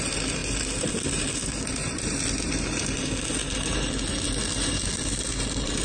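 Stick (arc) welding on a steel pin: the arc crackles and sizzles steadily as a bead is laid.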